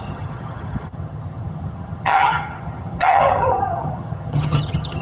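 A dog barks twice, about a second apart.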